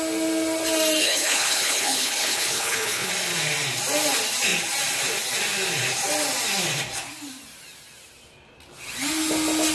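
A high-speed handheld cut-off tool grinding through metal. Its whine drops in pitch again and again as the wheel bites, dies away about eight seconds in, then starts up again at a steady pitch.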